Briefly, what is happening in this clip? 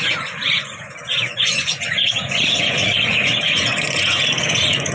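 A cageful of peach-faced lovebirds chattering, a constant stream of high-pitched squeaks and chirps.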